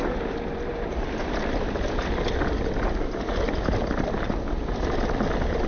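Mountain bike descending a dirt trail: heavy wind buffeting on the camera microphone over the rattle of the bike and tyres crunching over dirt and small stones, getting louder in the first second or two as speed builds.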